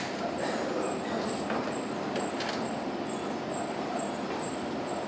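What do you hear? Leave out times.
Laminar flow cabinet blower running with a loud, steady rush of air, with a few light clicks and knocks from tubes being handled on the work surface.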